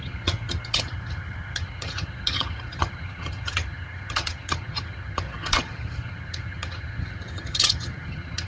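Irregular sharp clicks and snaps of metal pliers gripping a small circuit board and twisting IC chips and components off it, a few snaps louder than the rest, over a low steady rumble.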